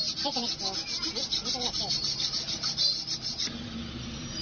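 Hand file rasping on the steel tube of a Swift Dzire front shock absorber clamped in a vise, in rapid, even back-and-forth strokes several times a second. The filing stops abruptly about three and a half seconds in.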